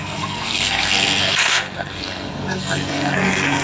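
A crane truck's engine running steadily during a lift, with one brief, sharp, loud burst of noise about one and a half seconds in.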